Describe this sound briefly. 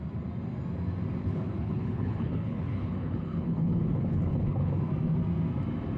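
Cummins ISL9 diesel engine of a 2010 NABI 40-foot suburban transit bus, heard from the rear of the cabin as the bus drives, a deep steady rumble.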